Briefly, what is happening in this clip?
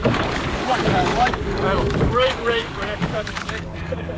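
Wind on the microphone and water rushing past a rowing quad shell, surging with each stroke.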